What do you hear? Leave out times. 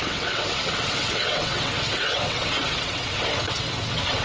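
Chili and garlic paste frying in oil in a metal wok, sizzling steadily, while a metal spatula scrapes and stirs it around the pan. There are a few sharp clinks of the spatula against the wok.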